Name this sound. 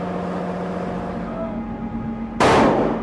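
line-throwing rifle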